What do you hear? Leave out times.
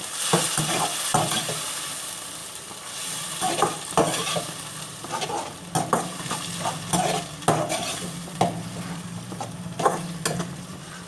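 Chopped tomatoes, onion and ginger sizzling in a kadhai while a metal slotted spoon stirs them, scraping and knocking against the pan.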